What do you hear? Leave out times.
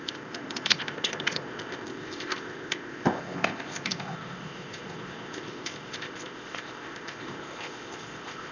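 Hand tools clicking and clinking against metal as the thermostat housing bolts are fitted on a 4.8 L Vortec V8, in irregular sharp ticks with quicker runs of clicks now and then.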